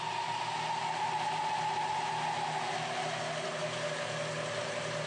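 Clausing horizontal milling machine running, its variable-pitch belt drive being shifted down from the highest speed toward the lowest. A steady machine whine slides lower in pitch from about one and a half seconds in and settles at a lower note near the end, over a steady running hum.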